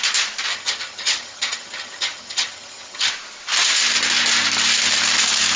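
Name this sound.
aluminium foil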